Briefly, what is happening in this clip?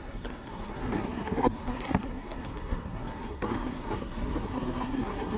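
Mountain bike rolling fast down a rough trail.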